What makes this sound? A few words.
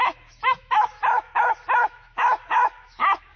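dog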